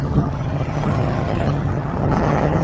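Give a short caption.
Street traffic.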